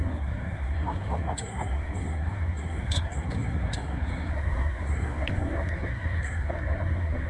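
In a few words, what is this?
chicken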